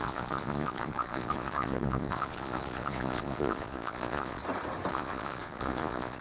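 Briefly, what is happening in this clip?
A horse's hooves clip-clopping along the road as it pulls a buggy, with the buggy rattling over the bumpy surface.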